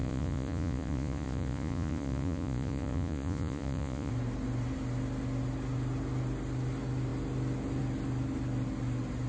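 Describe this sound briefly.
Wake boat's inboard engine running steadily at towing speed, a constant low drone over the churn of water from its wake.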